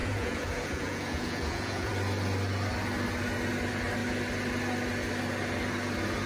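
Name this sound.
engine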